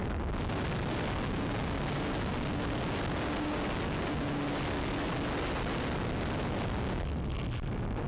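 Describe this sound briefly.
Airflow rushing over the onboard camera's microphone of a battery-powered RC airplane in flight, mixed with its motor and propeller running.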